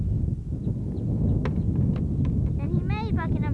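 Wind buffeting the camcorder microphone as a steady low rumble. A few light knocks about halfway through come from tennis balls bouncing on the pavement and buckets. Short bits of voice are heard at the start and near the end.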